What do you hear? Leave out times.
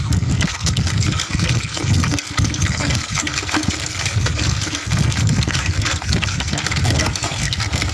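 A wooden churning stick spun back and forth between the palms in a clay pot of aloe vera sharbat with ice, sloshing the liquid and clicking the ice, over a steady low rumble.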